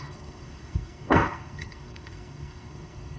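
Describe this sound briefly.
Metal fork parts and a long steel tool rod clinking and tapping together while an aluminum cup is seated inside a motorcycle fork slider.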